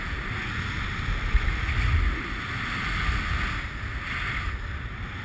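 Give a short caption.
Skis hissing and scraping over snow on a downhill run, with wind rumbling on the camera's microphone and an occasional sharp knock.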